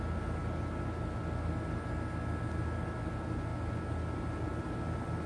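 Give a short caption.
Central air conditioner condensing unit with its condenser fan motor running steadily, a low hum with a faint steady high whine over it. The compressor stays off and draws no current, the no-cooling fault on this unit.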